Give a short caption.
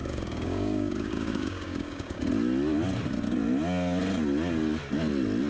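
KTM dirt bike engine under hard throttle on a steep trail climb, its pitch climbing and dropping again and again as the rider works the throttle, with some rattling from the bike.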